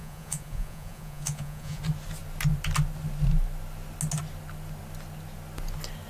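A handful of sharp, irregularly spaced clicks from a computer mouse during desktop work, over a steady low hum.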